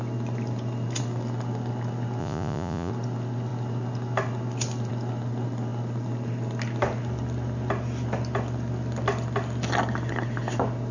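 Water bubbling in a glass bubbler pipe as smoke is drawn through it, with scattered clicks and taps of glass on glass and on the table, over a steady low hum.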